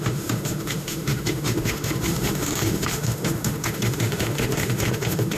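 Small precision screwdriver turning tiny screws into the plastic case of a solar power bank, with the case being handled: a run of faint, irregular clicks and ticks.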